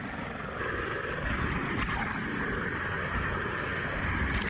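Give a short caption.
Helicopter rotor and engine noise heard at the open cabin door, a loud steady drone mixed with wind rush.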